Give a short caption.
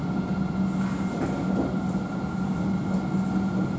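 Alstom Citadis tram heard from inside the passenger cabin as it pulls away and runs along street track.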